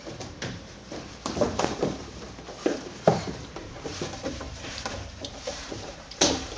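Hands and knees knocking and thudding on the hard plastic of a tube slide as a baby, and the person following, crawl up inside it. The knocks come irregularly, with a few heavier thumps about three seconds in and near the end.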